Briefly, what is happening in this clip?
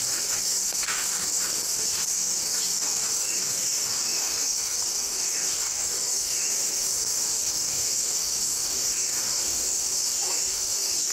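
A steady, high-pitched chorus of insects, with irregular short crunches and clicks of a cat chewing a raw chicken neck, bone and all, close by.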